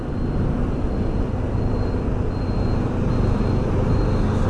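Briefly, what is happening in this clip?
Yamaha FZ25's single-cylinder engine running steadily at highway speed, under loud wind and road noise, with heavy traffic alongside.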